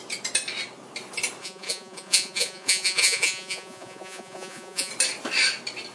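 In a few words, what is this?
spoon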